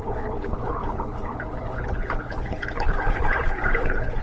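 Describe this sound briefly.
Aquarium water circulating, bubbling and trickling steadily over a constant low pump hum.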